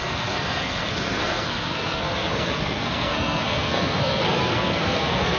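Waterfall rushing: a steady hiss of falling water that slowly grows a little louder.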